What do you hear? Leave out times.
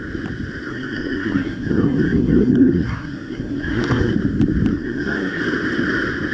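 Skis sliding and scraping over hard, wind-crusted snow on a downhill run, with wind buffeting the microphone; the noise swells and eases in waves with the turns.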